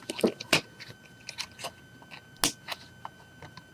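Small plastic Lego pieces and minifigures being handled: light scattered taps and rattles, with two sharp clicks, one near the start and one just past the middle.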